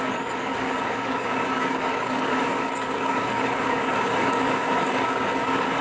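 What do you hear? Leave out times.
Vertical milling machine drilling into a steel block, a steady machine whine with the grinding of the bit cutting.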